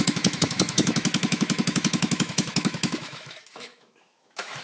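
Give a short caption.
Small single-cylinder engine of a 2.5 hp Doodlebug mini bike, governor removed, ported and polished, with a custom homemade header, running with its wheel off the ground.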